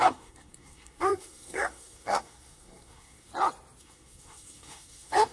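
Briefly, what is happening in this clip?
Dogs barking over and over in short, sharp single barks during rough play.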